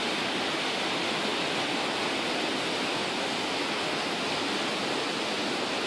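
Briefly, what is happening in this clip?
Steady, loud rush of water from Iguazu Falls, a huge waterfall of many cascades plunging into the river gorge; an even, unbroken noise with no change in level.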